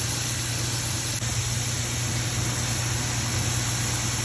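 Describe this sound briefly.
Shrimp sizzling in hot oil in a frying pan.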